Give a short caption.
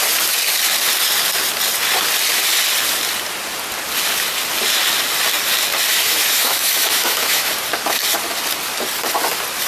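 Shredded-paper bedding rustling in swells as ferrets scramble and wrestle in a wire cage, with a few sharp clicks or knocks.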